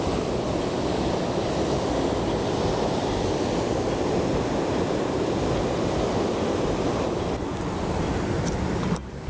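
Steady rush of ocean surf breaking on a rocky shore, mixed with wind. It drops suddenly about nine seconds in.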